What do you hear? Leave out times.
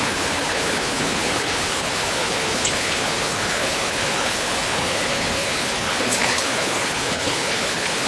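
Heavy rain pouring down steadily, with a few faint scattered drip clicks.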